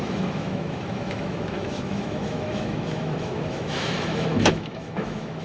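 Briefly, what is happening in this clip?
Inside the cabin of a Hyundai Ioniq Electric rolling slowly: a low steady hum with tyre noise, and no whine from the freshly repaired drive motor.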